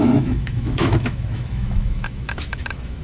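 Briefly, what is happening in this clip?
Handling noise from a handheld camera.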